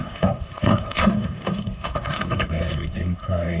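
Car door latch clicking as the chrome exterior handle is pulled, with one sharp metallic clunk about a second in as the door releases. A man's voice follows in the second half.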